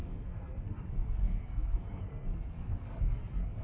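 Wind buffeting the microphone over the low, steady rumble of a moving car.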